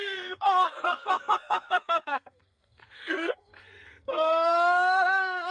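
A person's voice in quick rhythmic bursts, then one long, wavering wail starting about four seconds in and lasting about two seconds.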